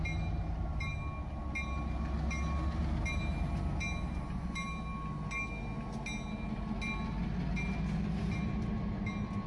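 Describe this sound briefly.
A freight train passing slowly over a grade crossing: rumble and wheel noise from covered hopper cars.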